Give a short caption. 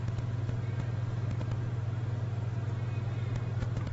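A steady, unchanging low hum under faint room noise.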